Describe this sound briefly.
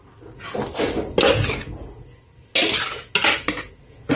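Metal balloon whisk knocking and scraping against the bowls as stiff whipped egg whites are pushed out of one bowl into a plastic mixing bowl: a string of irregular clatters and taps.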